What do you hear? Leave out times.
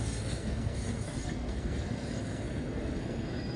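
Double-stack intermodal well cars rolling past at track side on a curve: a steady rumble of steel wheels on rail, with high-pitched flange squeal coming and going as the wheels grind through the curve.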